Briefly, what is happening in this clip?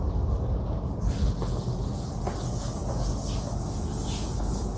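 A whiteboard being wiped clean with an eraser.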